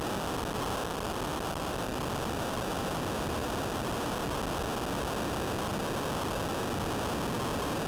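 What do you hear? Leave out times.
Loud, steady rush of air over the onboard camera microphone of a homemade model rocket in flight.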